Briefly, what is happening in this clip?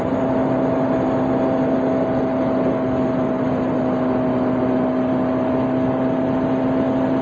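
Motorcycle engine running steadily at cruising speed under a constant rush of wind and road noise.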